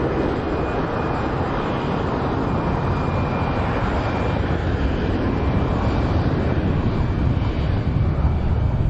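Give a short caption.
Airbus A320-214's twin CFM56 turbofan engines at takeoff power.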